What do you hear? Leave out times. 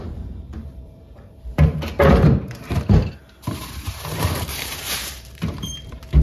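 Kitchen handling sounds.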